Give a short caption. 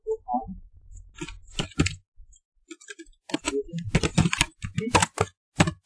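Computer keyboard typing: irregular keystroke clicks.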